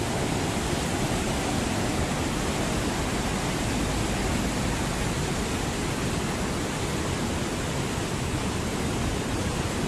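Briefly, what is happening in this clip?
Floodwater being released through the open gates of a river barrage: a loud, steady rush of churning water.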